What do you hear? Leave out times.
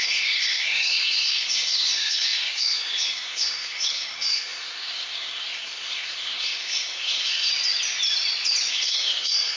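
A busy chorus of small birds chirping and twittering, high-pitched and near-continuous, thinning briefly a few times.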